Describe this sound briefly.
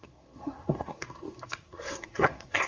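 Close-miked eating: a man chewing mouthfuls of pork curry and rice, with many short wet smacks and clicks of lips and teeth. Fingers squelch as they mix rice into the curry gravy on the plate.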